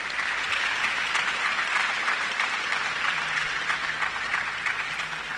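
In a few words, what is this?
applause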